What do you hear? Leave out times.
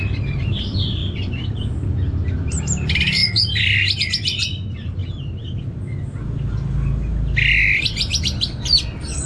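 Orange-headed thrush singing: loud, varied phrases of rapid high whistles and trills, one after another with short pauses between, over a steady low rumble.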